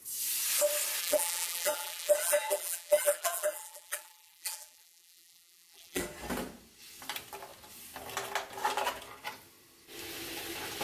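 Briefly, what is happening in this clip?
A spoon stirring soy-based sauce in a stainless steel bowl, scraping and clinking with a ringing metallic tone.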